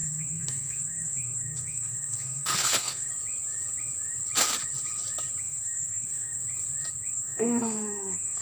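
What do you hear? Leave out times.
Outdoor wildlife ambience: a steady high-pitched insect drone.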